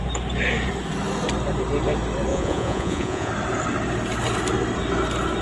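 A steady low rumble with faint voices in the background.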